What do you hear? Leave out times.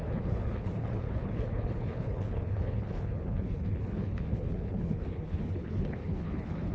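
Wind rushing over the camera microphone during a tandem paraglider flight: a steady low rumble.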